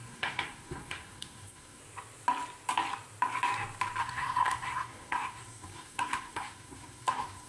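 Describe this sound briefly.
A steel ladle stirring and scraping in a frying pan in irregular strokes while a tempering of chana dal, urad dal, cumin and dried red chillies sizzles in hot oil.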